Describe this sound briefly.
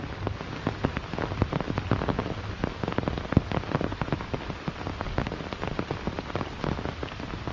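Monsoon rain falling steadily, with many short, sharp drop hits close by.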